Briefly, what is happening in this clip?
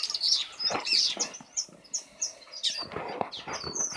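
Small aviary finches and waxbills chirping and twittering, many short high calls overlapping throughout.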